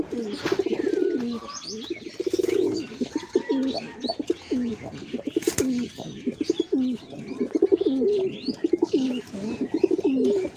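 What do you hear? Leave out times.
Giribaz domestic pigeons cooing over and over in their loft, one low rolling coo following another with hardly a pause.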